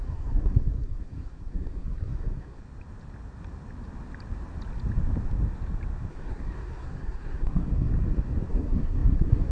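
Wind buffeting the microphone of a camera on a kayak, an uneven low rumble that rises and falls in gusts, with a few faint ticks.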